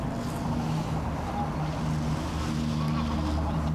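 A distant engine running: a low, steady drone with a faint hum.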